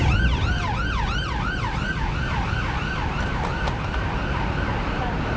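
Emergency vehicle siren in a fast rising-and-falling yelp, about three cycles a second, fading away over a few seconds over a steady low traffic rumble.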